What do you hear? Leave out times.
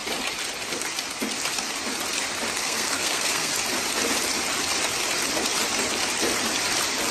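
Small hail mixed with heavy rain pelting a concrete driveway, lawn and swimming pool: a dense, steady patter of hailstones and raindrops.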